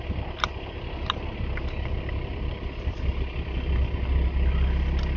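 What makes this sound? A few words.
car engine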